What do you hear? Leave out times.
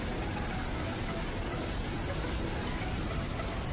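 Water discharging at full force from a dam's outlet gates: a steady, loud rush of water, heaviest in its low rumble.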